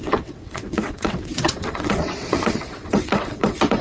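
Hand screwdriver turning a screw into the tuner's sheet-metal cover: small, irregular metallic clicks, sparse at first and coming several a second near the end.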